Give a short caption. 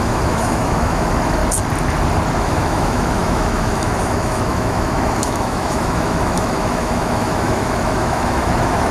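Steady background noise, a constant rumble and hiss like distant road traffic, with a faint hum and a few small clicks.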